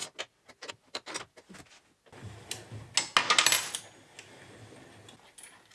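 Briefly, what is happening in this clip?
Metal drivetrain parts clinking and clanking as wheel shafts and drive sprockets are fitted into the Argo 8x8's hull.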